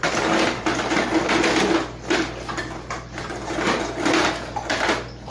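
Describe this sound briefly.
Quail eggs clicking and clattering against each other and against an aluminium foil roasting pan as they are tipped out of a stainless steel bowl and spread by hand.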